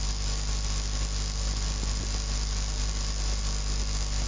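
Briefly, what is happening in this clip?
Steady low electrical hum under an even hiss, with a couple of thin high whines: the noise floor of an old recording with no programme sound.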